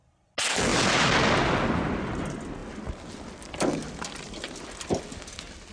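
A car blowing up: one loud explosion about half a second in, its rumble dying away over the next two seconds or so, followed by a few scattered sharp knocks.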